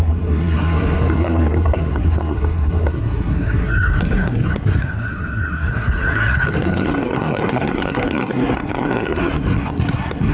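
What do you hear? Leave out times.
Aerial fireworks display: a rapid run of bangs and crackles from bursting shells over a low rumble.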